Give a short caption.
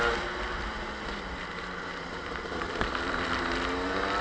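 Onboard sound of a Rotax two-stroke kart engine, its pitch climbing as it accelerates out of corners and dropping back as the driver lifts, several times over, under a steady rushing hiss.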